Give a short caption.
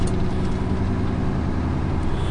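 Truck engine running with road noise while driving.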